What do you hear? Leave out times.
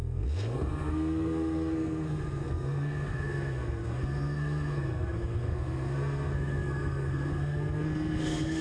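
Ski-Doo snowmobile engine running at a low, steady speed.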